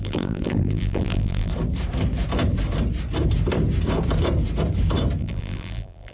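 Screwdriver working loose the fasteners that hold a metal electrical junction box to a furnace cabinet: quick, irregular metal clicks and scraping that stop about six seconds in.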